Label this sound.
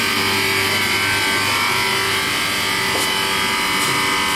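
hydraulic elevator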